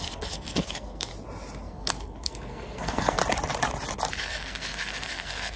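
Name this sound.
packaging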